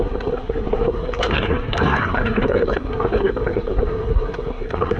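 Underwater sound picked up by a diver's camera: water rushing and bubbling past the housing, with many small crackling clicks and a steady low hum beneath.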